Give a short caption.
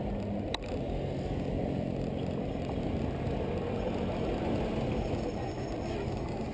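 Steady low rumble of wind and road noise on a bicycle-mounted camera riding through city street traffic.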